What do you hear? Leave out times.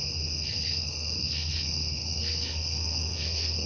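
A constant low industrial hum from a casting plant, the night-time noise the uploader reports as a violation of the noise ordinance, with crickets chirping steadily and rhythmically over it.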